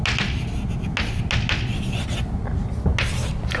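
Chalk writing on a blackboard: a handful of sharp, irregular taps and short strokes as a word is written and underlined.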